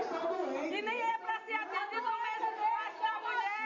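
Speech only: a woman talking continuously, with background chatter.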